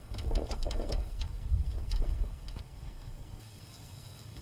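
Food-prep handling: several clicks and soft knocks as ham is laid onto croffle dough, over a steady low rumble. A faint hiss comes in near the end.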